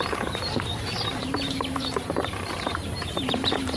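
Ducklings pecking seed from a plastic basin: quick, irregular beak taps on the plastic, with short high-pitched peeps.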